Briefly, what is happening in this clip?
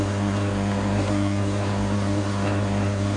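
Steady low electrical mains hum with a few faint mouse clicks.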